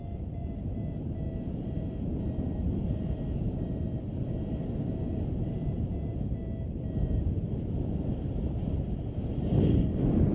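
Wind rushing over the microphone in flight, with a paragliding variometer beeping about twice a second, the sign that the glider is climbing in lift. The beeping stops about seven and a half seconds in, and a louder gust of wind comes about two seconds later.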